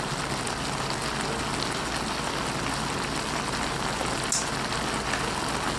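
Shrimp masala sauce boiling in a frying pan: steady bubbling and sizzling, with one sharp click about four and a half seconds in.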